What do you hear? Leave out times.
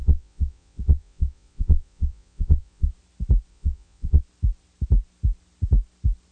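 Recorded heart sounds as heard through a stethoscope.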